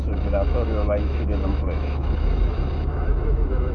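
Steady low rumble of a car's engine and tyres heard inside the cabin while driving, with a voice speaking over it in the first half.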